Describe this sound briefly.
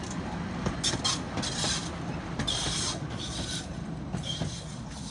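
A 71-619KT tram passing on an open track, with a low running rumble and a string of sharp wheel clacks over the rails.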